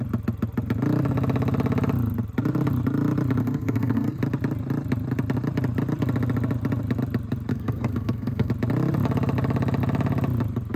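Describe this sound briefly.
Drag-racing motorcycle engines running and revving hard.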